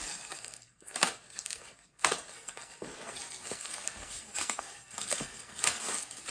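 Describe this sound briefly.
Packing material being crinkled and pulled away from an exhaust part during unpacking: irregular rustling with several sharper crackles.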